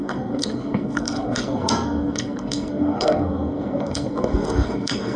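A child chewing fruit close to the microphone, with many small, sharp mouth clicks and smacks.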